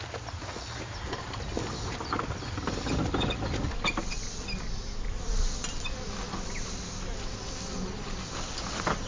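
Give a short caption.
Wooden wheelbarrow rolling and knocking over dirt and leaf litter.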